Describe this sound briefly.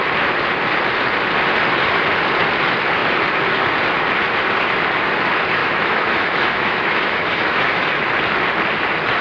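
Studio audience applauding steadily, a dense, even clapping that holds at one level throughout.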